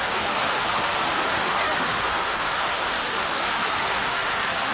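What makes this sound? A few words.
audience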